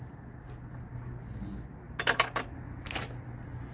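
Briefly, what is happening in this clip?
Sparse metallic clicks and clinks of a wrench on bolts being turned tight during a radiator install.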